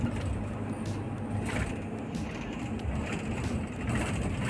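Cabin noise of a minibus driving on a wet road: steady engine and road rumble with tyre noise.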